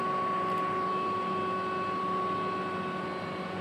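Steady background hiss with a thin, steady whine: even room noise with no distinct event.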